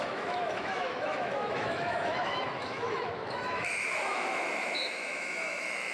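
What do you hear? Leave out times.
Gym crowd noise with a basketball bouncing on a hardwood court during play.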